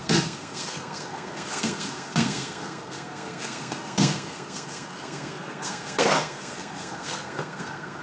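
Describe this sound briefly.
Padded sparring sticks striking gloves and bodies in stick sparring: about a dozen sharp hits at irregular intervals, some single and some in quick pairs.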